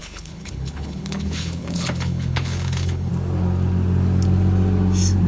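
A low, steady hum starts about half a second in and slowly grows louder, with light rustles and soft taps as small fabric applique pieces are handled and placed on an ironing board.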